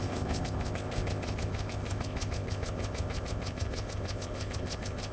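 Single-cylinder steam engine running steadily with its flywheel turning, giving a rapid, even beat of several strokes a second over a steady low hum.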